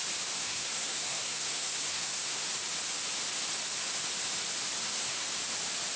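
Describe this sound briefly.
Waterfall: water rushing and splashing down over stepped rock, a loud steady noise.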